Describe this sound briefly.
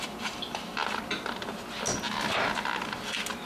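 Thin plastic tub lid crackling and clicking as it is squeezed and pried at. The lid is stuck and will not come off.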